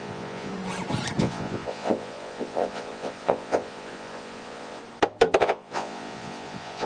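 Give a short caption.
A hammer driving nails into a plywood cabinet in quick runs of sharp blows, five bursts in a row, over a faint steady hum.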